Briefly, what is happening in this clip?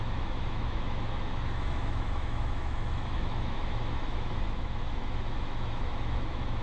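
Steady cabin noise of a Robinson R22 helicopter in cruise flight: its four-cylinder piston engine and two-blade rotor make a loud, unchanging low drone with a fast pulsing beat.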